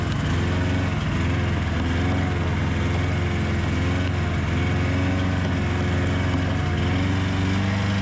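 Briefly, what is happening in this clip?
Car engine running while driving.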